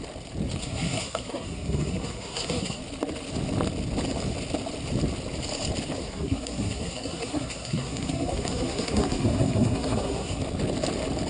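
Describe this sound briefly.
Mountain bike riding down a rough, leaf-covered dirt trail: tyres rolling over dirt and leaves with the bike rattling and knocking over bumps, and wind noise on the microphone surging louder as speed picks up.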